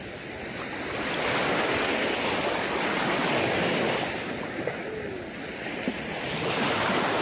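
Sea waves washing onto a beach: a soft, steady rushing that swells and eases off about three times.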